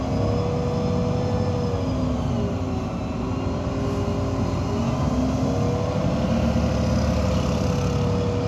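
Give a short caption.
Iveco Cursor 8 diesel engine of an Irisbus Citelis 18 articulated bus under way, its pitch rising and falling over and over with several sharp dips, as the bus speeds up and slows and its Voith automatic gearbox changes gear. A fainter high whine rises and falls along with the engine.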